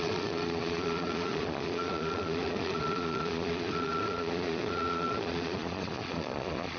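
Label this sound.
reversing alarm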